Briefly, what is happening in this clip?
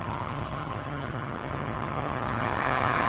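Distant jet engines of a LATAM Airbus A320-214 (CFM56 turbofans) running steadily as it taxis across the airfield.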